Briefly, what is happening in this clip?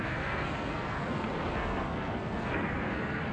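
Wind rumbling on a GoPro action camera's microphone as a skier glides downhill, mixed with the hiss and scrape of skis on packed snow.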